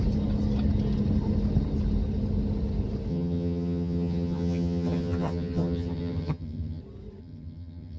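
Airbus A320 cabin noise heard from a window seat: a steady low engine rumble with a steady hum and no spool-up. About six seconds in, the whole sound drops sharply quieter.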